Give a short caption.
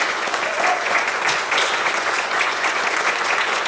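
Audience applauding in a recital hall.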